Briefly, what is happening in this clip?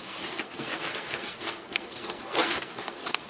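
Nylon fabric and webbing straps of a tactical rifle bag rustling and rubbing as they are handled, with small clicks of plastic strap buckles.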